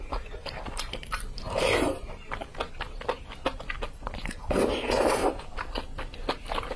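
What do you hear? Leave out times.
Close-miked eating of spicy noodles and fish tofu: continuous wet chewing and smacking, broken by about six louder slurps of noodles.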